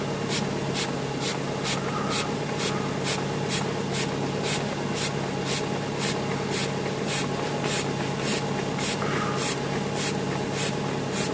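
The hand pump of a Polonez Caro's relax-type seat is being worked in a steady rhythm, about two short pumping strokes a second, inflating the lumbar cushion. The car's warmed-up engine idles steadily underneath.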